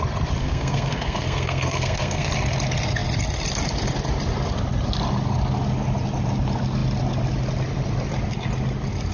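A steady low engine hum, as of a motor idling, running evenly under light outdoor background noise.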